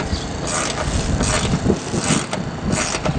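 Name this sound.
engine idling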